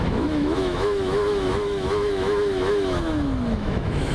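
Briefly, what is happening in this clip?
Heavy wind noise on the microphone at highway speed.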